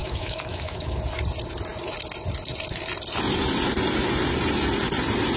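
Water trickling faintly, then running louder and more steadily from about three seconds in.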